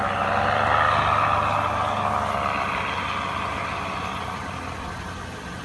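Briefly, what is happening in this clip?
Droning of a small propeller engine in the air, fading slowly as it moves away, over the low steady hum of an idling car engine.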